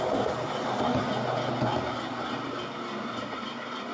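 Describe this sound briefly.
A model railway train running on the layout track: a steady motor hum.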